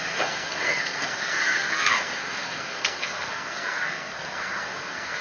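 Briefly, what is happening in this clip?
Crows cawing again and again, over the low, steady rumble of a slow-moving diesel locomotive.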